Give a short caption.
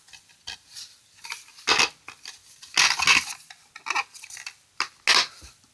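Plastic DVD cases being handled and opened: scattered sharp clicks and clacks of the cases.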